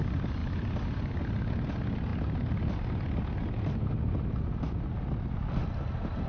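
Harley-Davidson V-twin motorcycle running steadily under way, a low rumble with wind buffeting the microphone.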